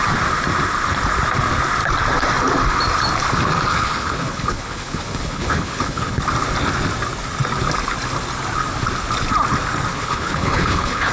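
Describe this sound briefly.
Kayak paddling down a shallow river riffle: water rippling over stones around the hull and paddle blades dipping, with a few faint knocks. Wind rumbles on the microphone.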